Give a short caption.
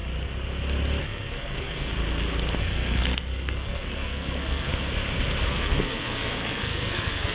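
Motorcycle riding in heavy rain: the engine runs under a steady rushing noise of wind and rain on the microphone and tyres on the wet road.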